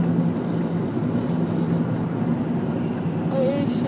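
Steady road and engine noise of a moving car heard from inside the cabin, with a low even hum. Near the end a person's voice comes in with a drawn-out sound that bends in pitch.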